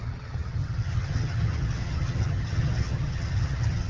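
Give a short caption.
A boat motor runs steadily under way as a low hum.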